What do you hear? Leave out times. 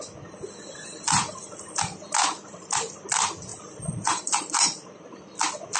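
Plastic 3x3 Rubik's cube being turned by hand through an algorithm: a string of sharp clicks and snaps as the layers turn, irregularly spaced, with some quick runs of turns.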